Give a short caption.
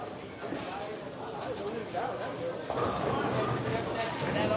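Bowling alley noise: background chatter, with bowling balls and pins knocking on the lanes.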